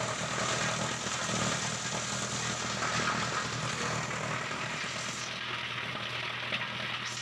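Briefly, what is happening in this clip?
Drum wood chipper and its chip conveyor running steadily: a low machine hum under a constant rushing noise, with occasional faint knocks as wood goes through.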